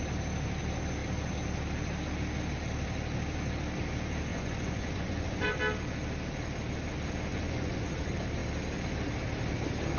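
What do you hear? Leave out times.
Busy city street traffic with a TTC Bombardier Flexity streetcar passing close by, with several sharp clicks as it goes over the tracks.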